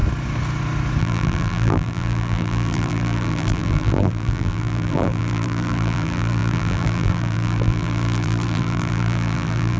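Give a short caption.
Polaris Sportsman 570 ATV's single-cylinder engine running steadily at low trail speed.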